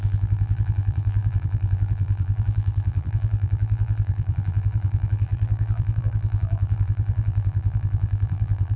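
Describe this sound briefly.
ATV (four-wheeler) engine idling steadily with an even, rapid pulse.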